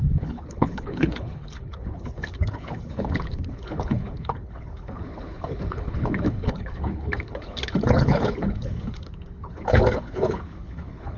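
Seawater lapping and splashing against a boat's hull over a steady low rumble, with two louder splashes about 7.5 and 9.5 seconds in.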